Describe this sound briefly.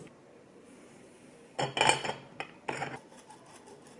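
Cups, dishes and utensils clinking.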